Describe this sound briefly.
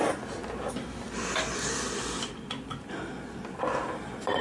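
A person snorting lines of cocaine off a table.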